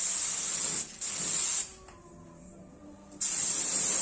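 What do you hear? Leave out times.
Compressed-air spray gun with a 2.0 nozzle spraying 2K protective coating.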